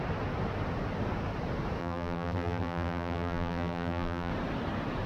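Floodwater rushing steadily: a river in high flood pouring through a weir overflow, an even, unbroken rush with no let-up.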